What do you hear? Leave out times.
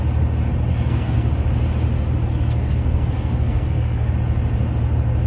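Steady low engine and tyre noise inside a vehicle's cabin at highway speed on a wet road.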